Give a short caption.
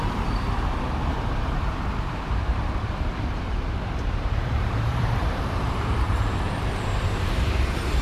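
Steady road traffic on a busy multi-lane city avenue: cars and a bus running past with a continuous low rumble of engines and tyres.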